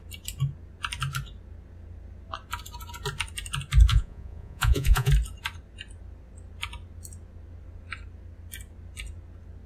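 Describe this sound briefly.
Typing on a computer keyboard.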